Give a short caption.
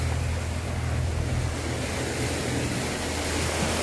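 Sea waves washing and breaking against rocks, a steady rush of surf, with wind rumbling on the microphone.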